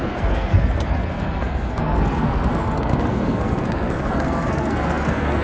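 Outdoor city ambience: a steady rumble of traffic with wind on the microphone.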